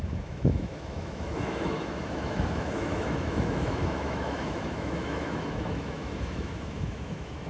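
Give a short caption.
Road traffic at a level crossing with wind buffeting the microphone.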